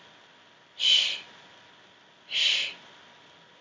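A person exhaling sharp 'shh' hisses through the teeth, one short hiss about every second and a half, in time with each repetition of a bridge exercise.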